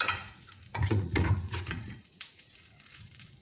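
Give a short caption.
Hot iron tawa crackling faintly on a gas burner, with a few clicks and knocks of handling at the stove.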